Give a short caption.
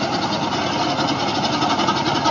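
Mini rice combine harvester running while harvesting rice: its engine and cutting and threshing works make a steady mechanical sound.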